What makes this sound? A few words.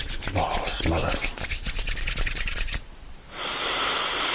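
hand rubbing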